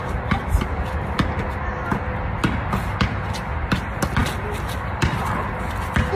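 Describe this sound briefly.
A basketball dribbled on a concrete driveway.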